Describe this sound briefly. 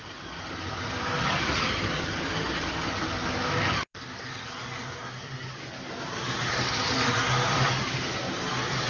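Scalextric slot cars lapping a plastic track.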